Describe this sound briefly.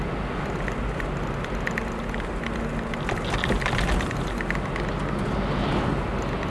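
Car driving along a road, heard from on board: a steady engine and tyre rumble with many light rattling clicks.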